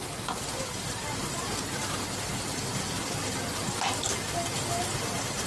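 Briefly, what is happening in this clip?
Mirin trickling faintly from a bottle into a metal tablespoon and spilling into a small plastic tub, heard as a soft steady hiss.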